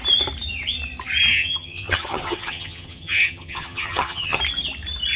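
Water dripping and splashing from a wet baby monkey into a plastic basin, with repeated short, high chirps and squeaks.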